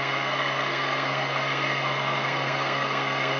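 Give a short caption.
Royal Metal 8200 all-metal upright vacuum cleaner's motor and fan running steadily at full speed with a constant high tone.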